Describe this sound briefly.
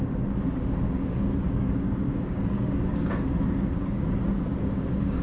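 Steady low mechanical hum of restaurant kitchen equipment.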